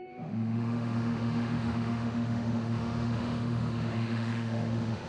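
City street traffic noise with a steady low engine rumble from a heavy vehicle, which drops away sharply near the end, leaving quieter traffic hiss.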